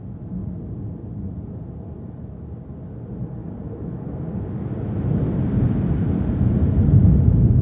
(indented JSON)
{
  "title": "Ana'ana Point, Tamakautoga, Niue - Ana'ana Point Blowhole",
  "date": "2012-06-14 20:00:00",
  "latitude": "-19.09",
  "longitude": "-169.94",
  "altitude": "21",
  "timezone": "Pacific/Niue"
}